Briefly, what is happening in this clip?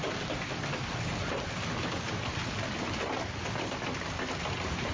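Quarter-sized hail falling hard in a storm together with rain: a dense, steady patter of countless small hits over a hiss.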